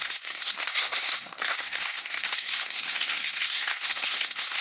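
Clear plastic wrapper of a chocolate bar crinkling continuously as it is handled and pulled open right next to the microphone.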